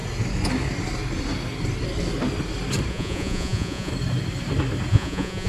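XCMG XE155DK crawler excavator's diesel engine running steadily with a low rumble, with two sharp clicks about half a second in and about two and a half seconds in.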